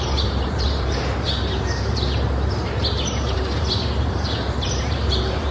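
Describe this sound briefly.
Birds chirping repeatedly over a steady low rumble of outdoor background noise.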